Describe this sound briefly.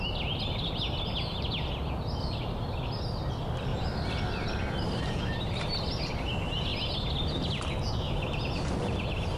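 Many small birds chirping and chattering continuously, a dense chorus of short high calls, over a steady low rumble of outdoor background noise.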